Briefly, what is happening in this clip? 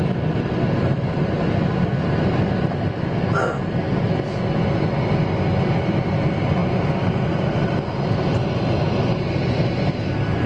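Cabin noise of a jet airliner climbing just after takeoff. The engines and the airflow make a steady, loud, deep rumble with a few faint steady whining tones above it.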